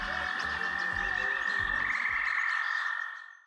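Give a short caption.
Night chorus of calling animals.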